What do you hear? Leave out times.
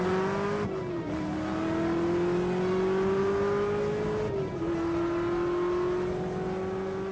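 Car engine at full throttle accelerating through the gears.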